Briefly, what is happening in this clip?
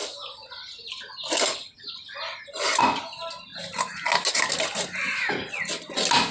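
A knife cutting through a large scaled fish on a wooden block, giving sharp cracks and scrapes.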